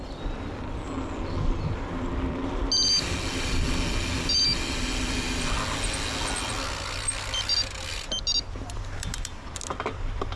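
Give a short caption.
A bicycle being ridden, heard from a camera on the bike: steady tyre and wind rumble.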